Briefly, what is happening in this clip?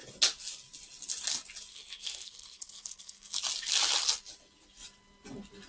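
Trading cards and their plastic packaging being handled.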